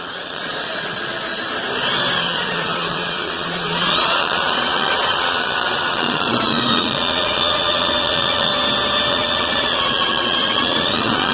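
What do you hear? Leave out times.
Electric drill with a wood bit boring a hole in a wooden board.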